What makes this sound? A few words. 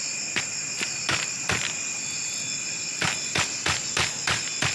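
cleaver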